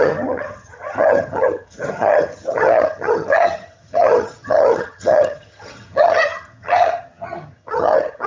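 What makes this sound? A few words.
dog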